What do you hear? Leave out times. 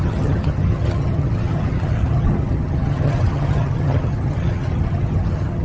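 A steady low engine drone under a continuous wash of noise, with no breaks or changes.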